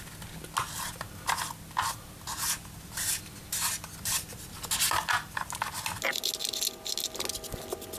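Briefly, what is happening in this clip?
Plastic housing parts of a hot air gun handle being fitted back together by hand: irregular small clicks, taps and scrapes of hard plastic against plastic and metal.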